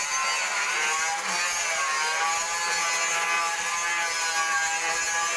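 Electric angle grinder running, its motor whine steady with a slight waver in pitch.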